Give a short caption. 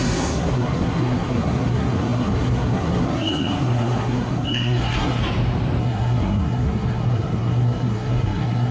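Sydney Trains double-deck electric train pulling out of the platform.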